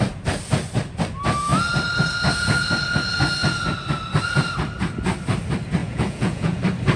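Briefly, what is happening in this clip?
Steam locomotive SJ B 1323 pulling a train away, with rhythmic exhaust chuffs and hiss.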